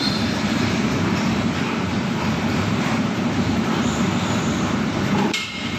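Many piglets squealing and screaming together in a loud, continuous din, dipping briefly about five and a half seconds in.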